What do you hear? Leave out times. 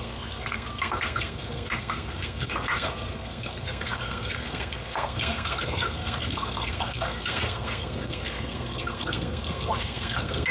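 Kitchen tap running into a stainless steel sink while dishes are washed by hand, with frequent clinks and knocks of plates and a pot against the sink and rack.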